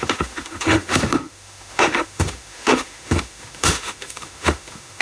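Cardboard box being worked open by hand: a string of irregular sharp taps, scratches and short scrapes on the cardboard, the loudest about a second in and again about three and a half seconds in.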